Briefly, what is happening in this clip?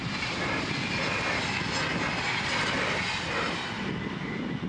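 Electric passenger trains passing on an overhead-wire main line, with rushing wheel and rail noise.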